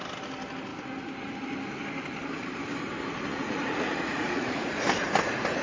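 Vintage green HÉV electric suburban train approaching and passing close by, its running noise growing steadily louder. Several sharp wheel clacks come about five seconds in as it rolls past.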